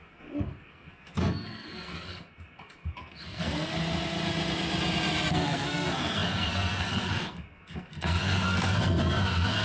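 Cordless drill running in three bursts, a long one of about four seconds and then two shorter ones, its pitch dipping and recovering as it drills up into the cabinet board. A sharp click comes just before, over a second in.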